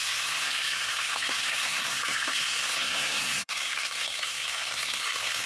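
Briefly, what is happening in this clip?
Battered chicken intestine pakoda deep-frying in hot oil in a wok.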